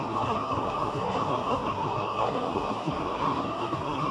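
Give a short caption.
Passenger coaches of an express train rushing past at speed: a loud, steady roar of steel wheels running on the rails.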